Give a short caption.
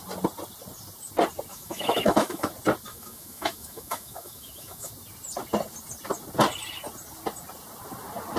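Irregular plastic clicks, taps and knocks as a small screwdriver pries out two-piece plastic push-pin retainer clips and works a plastic ATV side panel loose, with a few short squeaks.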